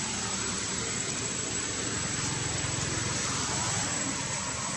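Low, steady rumble of a motor vehicle engine, swelling about two seconds in and easing after four.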